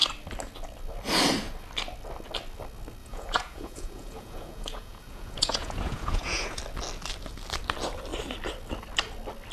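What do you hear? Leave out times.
Close-up mukbang eating sounds: a person chewing mouthfuls of pork curry and rice, with crunching bites and many irregular mouth clicks.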